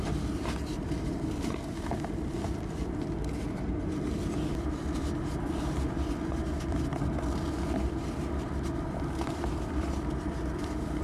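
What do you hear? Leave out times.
Dry pure-cement blocks crushed and crumbled between bare hands: continuous gritty crunching and crumbling.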